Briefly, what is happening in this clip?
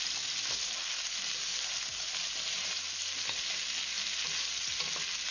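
Asparagus and sliced red onion sizzling steadily in hot oil in a karahi while being stir-fried with a wooden spatula, with a few light ticks of the spatula against the pan.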